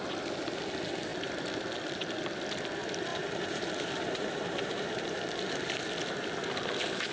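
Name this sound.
street ambience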